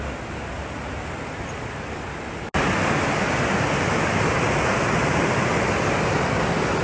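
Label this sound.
waterfall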